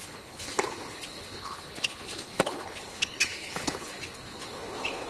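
Tennis rally on a hard court: sharp pops of racquets striking the ball and the ball bouncing, roughly one to two seconds apart, with a few short squeaks between them. The pops stop about a second before the end.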